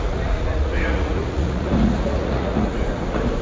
Funchal, Mercado dos Lavradores - Mercado dos Lavradores
(binaural) walking around worker's market in Funchal. it wasn't very busy at that time. vendors setting up their stands, laying out goods for sale. the fish are being clean out and cut in the other room.
Funchal, Portugal, 9 May 2015